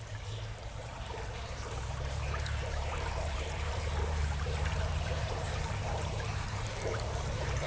The Nil river in a tunnel below the street, and at the back, a cropper, active in the fields.